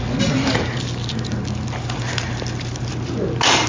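Dissecting scissors cutting into a fish's gill area: faint scraping of the blades early on, then one loud, sharp snip near the end. A steady low hum runs underneath.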